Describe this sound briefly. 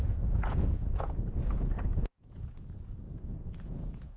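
Wind buffeting the camera microphone, with footsteps on loose stones and rock.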